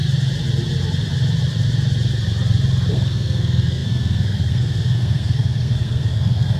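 Steady low rumble with an even, high-pitched drone above it, and a faint short squeak about two and a half seconds in.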